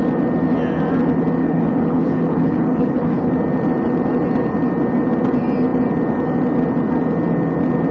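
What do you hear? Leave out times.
Airbus A321 cabin noise in flight: a steady drone of engines and airflow, with a constant hum running through it.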